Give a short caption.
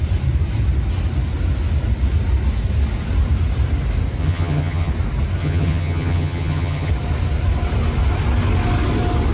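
Freight train cars rolling steadily past on a railway overpass: tank cars, a lumber-loaded centerbeam flat and hoppers, making a continuous low rumble of steel wheels on rail with some clickety-clack.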